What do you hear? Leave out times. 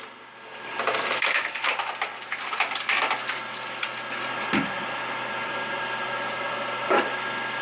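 Electric motor of a homemade screw-cone log splitter running with a steady hum while its threaded cone bores into logs. The wood splits with repeated cracking, splintering and crunching in several bursts.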